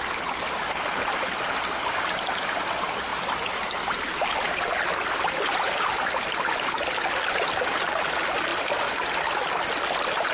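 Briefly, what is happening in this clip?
Steady rushing, trickling water ambience.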